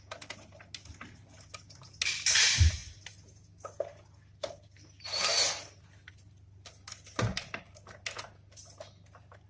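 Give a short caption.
Cordless drill-driver running in four short bursts as it drives screws into an air conditioner's wiring terminal block, with small clicks of handling between the bursts.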